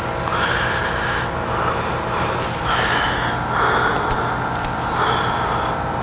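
A person breathing audibly through the nose, a soft breath roughly every second to second and a half, over a steady low hum. Two faint clicks come a little past halfway as hands work at the brake lever.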